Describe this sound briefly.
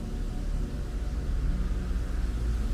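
Steady outdoor ambience: the splashing of a fountain jet falling into a pond over a low rumble of city traffic.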